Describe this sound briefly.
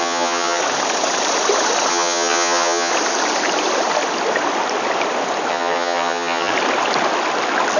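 Shallow, rocky trout river flowing around the microphone: a steady rushing, babbling water sound.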